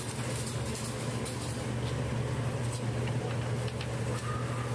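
Steady low mechanical hum at an even level.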